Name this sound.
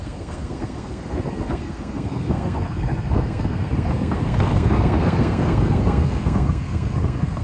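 wind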